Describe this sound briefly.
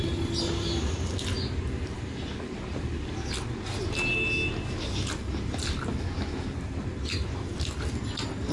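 Eating sounds: fingers mixing rice and greens on a metal plate and chewing, heard as scattered small clicks over a steady low hum.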